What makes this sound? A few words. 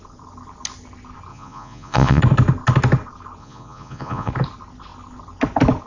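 computer keyboard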